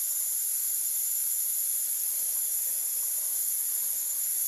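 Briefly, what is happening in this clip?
Kitchen tap running steadily into the sink during dishwashing, a constant hiss of water.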